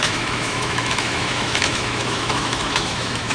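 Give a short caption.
HO-scale model train of Amtrak Superliner cars rolling on sectional track, its wheels clicking irregularly over the rail joints, over a steady low hum.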